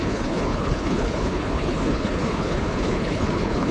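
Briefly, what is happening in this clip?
Steady rushing of a flowing river, mixed with wind buffeting the microphone.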